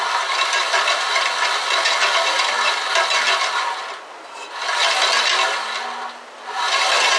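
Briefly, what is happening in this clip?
The upper wheel and blade of a 9-inch Mastercraft bandsaw turned by hand, giving a dry rubbing whir with fine ticking as the blade runs over the wheel.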